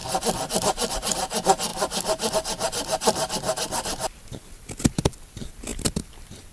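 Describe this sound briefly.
Knife blade shaving a dry wooden stick into a feather stick for fire-lighting.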